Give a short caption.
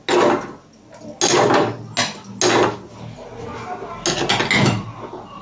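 Flat metal spatula scraping and stirring a thick green pea filling around an aluminium kadai.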